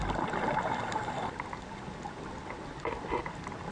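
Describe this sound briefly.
Scuba diver breathing through a regulator underwater.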